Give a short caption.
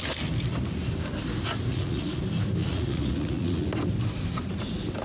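Handling noise: light scrapes, rustles and taps as the camera is moved around and fingers brush near it, over a steady low rumble.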